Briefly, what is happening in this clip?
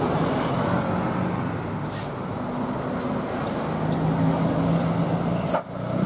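Road traffic with bus and car engines running, in three clips joined by abrupt cuts.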